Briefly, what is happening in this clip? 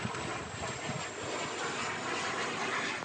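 Distant engine noise: a steady rushing rumble that swells and fades, with a faint high whine slowly dropping in pitch.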